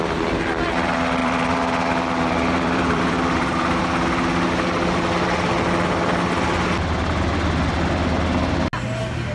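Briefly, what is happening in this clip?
U.S. Coast Guard MH-60T Jayhawk helicopter hovering, its twin turboshaft engines and rotor giving a steady, loud drone with a constant set of tones.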